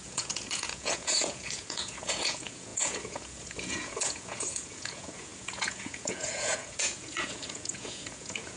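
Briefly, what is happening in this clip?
Close-up eating of a spicy seafood boil: chewing, with sharp clicks and crunches of shrimp shell and corn being bitten.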